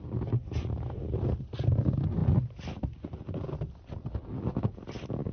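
Footsteps crunching in packed snow, about one step a second, over a low rumble of handling noise.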